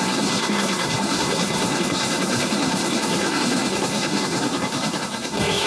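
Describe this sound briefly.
Battery-powered Rail King toy train running on plastic track.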